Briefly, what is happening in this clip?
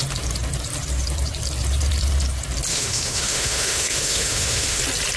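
Shami meat patties sizzling and crackling in hot oil in a pot, in two loud stretches that start and stop abruptly, with a quieter gap in between.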